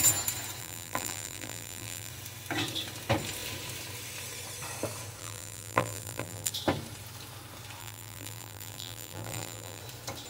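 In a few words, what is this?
frying pan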